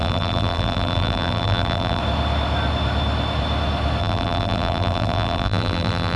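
Siemens Charger SC-44 diesel locomotive standing with its Cummins QSK95 engine running steadily: a deep, even drone with a thin, steady high whine above it.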